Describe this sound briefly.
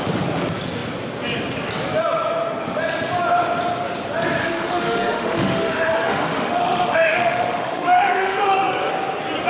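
A basketball bouncing and players and coaches making contact on a gym floor, with voices and echo of a large sports hall around them.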